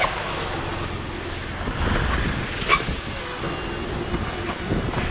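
Wind buffeting the body-worn camera's microphone in a steady low rumble, with the rustle of a bag being handled and a sharp click about two and a half seconds in.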